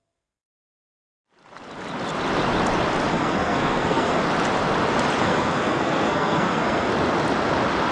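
Silence at first, then a shallow river running over stones fades in and flows steadily. There is a brief splash near the end.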